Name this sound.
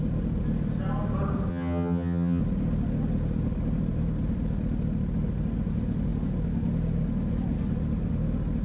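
motorcycle engine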